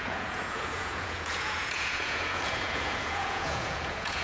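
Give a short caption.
Ice hockey rink sounds during open play: skate blades scraping and cutting the ice in several sudden hissing strokes, with knocks of sticks and puck and players' voices calling out, over a low steady arena hum.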